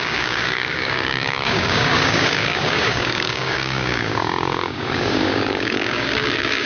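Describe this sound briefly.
Several supermoto racing motorcycles at full race pace, their engines revving hard, the pitch sweeping up and down as they accelerate, shift and go past.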